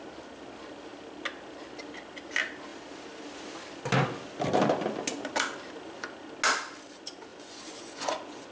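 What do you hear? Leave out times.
Handheld manual can opener being cranked around a tuna can lid.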